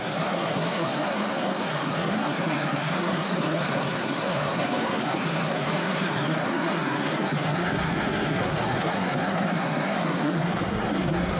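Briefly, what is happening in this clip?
Steady rush of creek water running over a shallow riffle.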